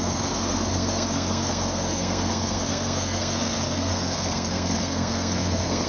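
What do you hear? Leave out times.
Al-Ghazi Dabang 85 tractor running under steady load to drive a chickpea thresher, with the thresher's drum and blower turning: a continuous, even machine drone with a low hum.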